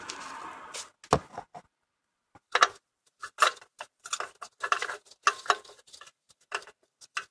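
Irregular light clicks and knocks of parts being handled and fitted by hand among the wiring and brackets of a car's engine bay. A steady rushing noise cuts off about half a second in.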